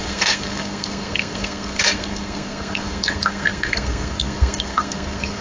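Water dripping from an unglazed clay pot as it is lifted out of a basin where it has been soaked, small irregular drips falling back into the water. A faint steady hum lies underneath.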